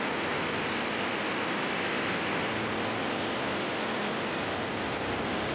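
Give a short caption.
Steady, even rushing noise with no breaks or changes.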